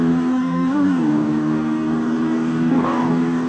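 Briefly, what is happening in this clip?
Suzuki DR-Z400SM single-cylinder four-stroke engine pulling hard at full throttle, its pitch climbing slowly.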